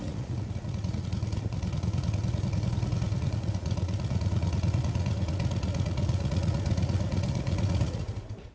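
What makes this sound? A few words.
motorcycle exhaust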